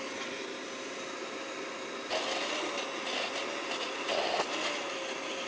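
Vitamix blender motor running at high speed through a thick sauce, its pitch wavering. About two seconds in it turns louder and rougher as the blades catch the mixture, which the chef takes as a sign that it is too thick and needs more liquid.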